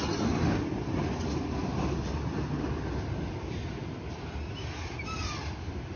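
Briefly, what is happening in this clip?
Loaded freight train's wagons rolling past on a climbing grade.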